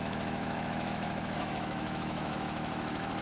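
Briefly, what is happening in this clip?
Victa Cortina 2 rotary lawn mower's 125cc two-stroke engine running steadily as the mower is pushed across grass, mowing.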